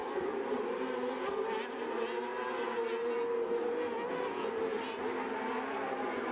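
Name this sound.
race car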